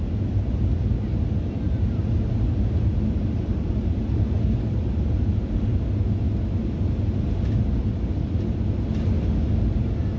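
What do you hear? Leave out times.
Cabin noise of a Boeing 737-500 on its landing rollout: a loud, steady low rumble of the engines and the wheels on the runway as the jet decelerates.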